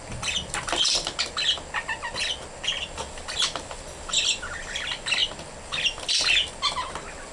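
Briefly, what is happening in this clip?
Pet budgerigars chirping in short, high calls scattered throughout, with some wing flapping.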